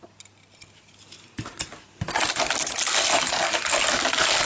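A few light clicks, then from about two seconds in a loud, dense crackling of a thin plastic blister tray as a 1:64 diecast car is pried out of it.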